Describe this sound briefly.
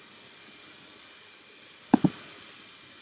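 Computer mouse and keyboard clicks.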